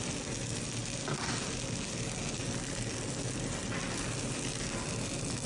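Pancake batter sizzling in a hot nonstick frying pan as it is poured and spread with a ladle, with one sharp tap about a second in. The sizzle cuts off suddenly just before the end.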